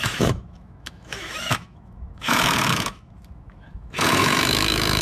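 Ridgid cordless impact driver hammering a screw through a wooden post into a cinder-block wall, in four loud bursts, the last and longest about a second.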